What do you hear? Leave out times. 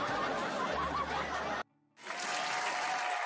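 Canned studio-audience laugh track, crowd laughter and applause after a punchline.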